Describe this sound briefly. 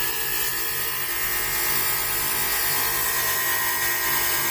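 Automatic optical lens edger grinding the edge of a bifocal spectacle lens against its spinning wheel.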